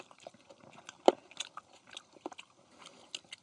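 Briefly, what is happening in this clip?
Close-up chewing and crunching of grilled pork belly with green onion kimchi: irregular wet clicks and crunches.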